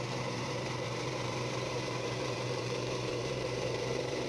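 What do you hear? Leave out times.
Vibratory plate compactor with a small petrol engine running steadily as its plate vibrates over interlocking concrete paver tiles to bed them in.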